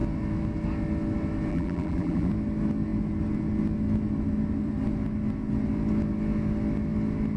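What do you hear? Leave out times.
Cabin noise of a Boeing 747-400 in its climb after takeoff, heard at a window seat by the wing. The General Electric CF6 turbofans at climb power make a steady rush of air with a constant hum of several held tones over it.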